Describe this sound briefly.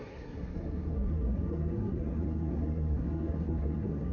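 Caterpillar crawler dozer running steadily as it tracks across bare dirt, its diesel engine and moving steel tracks heard from outside.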